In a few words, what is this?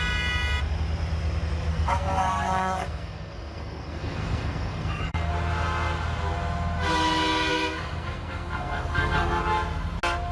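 truck horn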